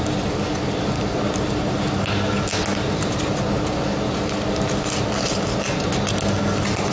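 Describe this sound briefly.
Scattered small clicks and paper rustles from peeling small alphabet stickers off their backing sheet and pressing them onto a cardstock page, over a faint steady hum.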